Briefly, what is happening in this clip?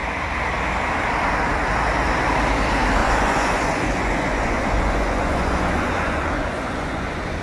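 Road traffic: a car passes close by.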